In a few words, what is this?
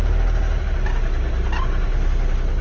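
diesel engine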